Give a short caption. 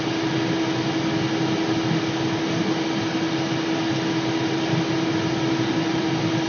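Steady cockpit noise of a Cessna Citation Excel business jet as it taxis: an even drone of engines and air-conditioning with one constant tone running through it.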